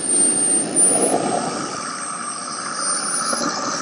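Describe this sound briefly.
Model turboprop engine on a Big Stick RC airplane, its turbine giving a very high-pitched whine that wavers up and down in pitch as the plane taxis.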